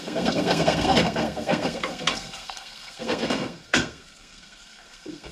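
Wooden spatula stirring and scraping sliced onions as they fry and sizzle in a stainless-steel saucepan, with a sharp knock about four seconds in; the stirring is loudest over the first three seconds, then the frying goes on more quietly.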